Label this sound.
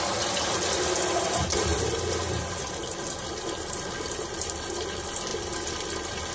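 faucet sprayer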